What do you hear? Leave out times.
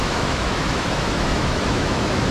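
Ocean surf breaking and washing up the beach, heard as a steady, even hiss.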